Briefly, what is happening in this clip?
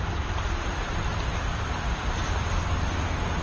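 Steady outdoor background noise: a low rumble under an even hiss.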